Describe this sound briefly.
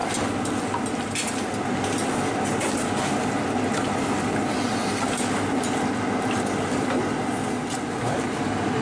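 Metal spatula stirring vegetables in a large steel cooking pot, with scattered clinks and scrapes against the pot over a steady background hum.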